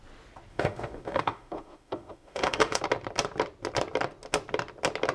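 Rapid, irregular metallic clicking and scraping as the screw of a washing machine door seal's inner retaining band is undone with a screwdriver, the nut held with a socket. The clicking starts about half a second in and gets busier from about halfway.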